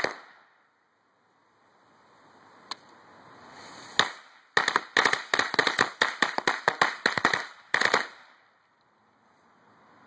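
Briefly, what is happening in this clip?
Cutting Edge ladyfinger firecrackers going off in rapid strings of sharp cracks.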